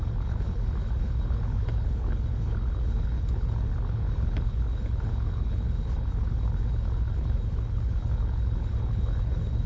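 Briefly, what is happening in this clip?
Twin six-cylinder Continental piston engines of a Cessna 310Q running at low taxi power, heard inside the cabin as a steady low drone, with a faint steady high whine above it.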